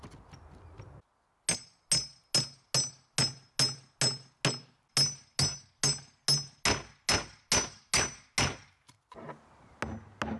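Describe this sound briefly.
Hammer striking a steel cold chisel held in the lid seam of a locked wooden strongbox, to force it open.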